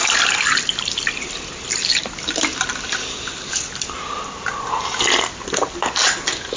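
Water poured from a plastic bottle into a ceramic mug, the stream tapering off about half a second in. Then quiet sips from the mug with a few light clicks and knocks.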